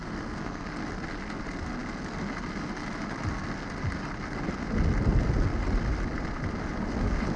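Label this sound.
rain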